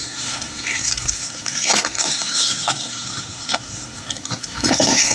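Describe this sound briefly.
Fig leaves and branches rustling, with scattered sharp clicks and knocks as green figs are picked by hand and dropped into a glass bowl.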